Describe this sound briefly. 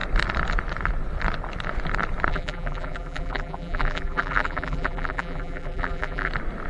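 Loud, steady rushing noise full of crackles and rustles: wind buffeting the microphone over rushing stream water.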